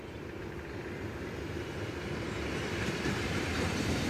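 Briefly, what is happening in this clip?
A freight train of tank wagons rolling past on the rails.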